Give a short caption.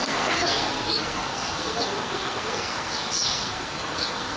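Small birds chirping in short, repeated calls, faint over a low steady outdoor background.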